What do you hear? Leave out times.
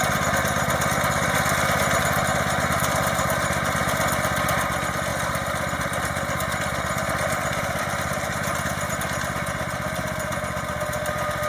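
Motor Sich walk-behind tractor's engine running steadily under load as it pulls a potato digger through the soil.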